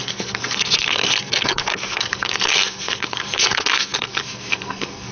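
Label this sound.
paper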